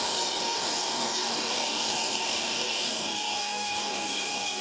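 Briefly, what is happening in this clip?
Cordless drill running without a break, a 13 mm bit boring into a boiler's metal flue pipe.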